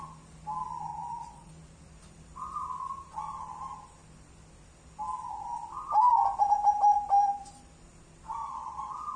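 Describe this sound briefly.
Caged zebra dove (perkutut) cooing.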